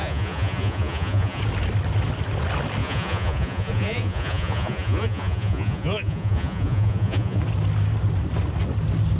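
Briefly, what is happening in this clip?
Fishing boat's engine running steadily under way, a constant low drone, with water rushing past the hull and wind buffeting the microphone.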